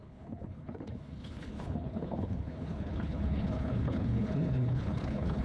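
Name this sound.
vehicle interior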